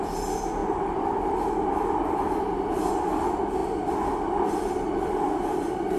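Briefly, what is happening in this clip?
Subway train running through a tunnel, heard from inside the car.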